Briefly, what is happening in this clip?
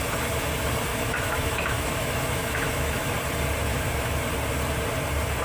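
A steady machine whir and rush, with several light clinks and scrapes of a spoon pushing tomato pieces off a wooden cutting board into a steel pot.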